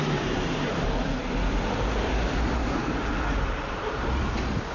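Motor traffic: a vehicle's engine running close by, a steady low rumble with road noise.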